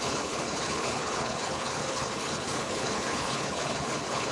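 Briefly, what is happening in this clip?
Diesel locomotive engine idling close by: a loud, steady engine noise with a few held tones and no change in pace.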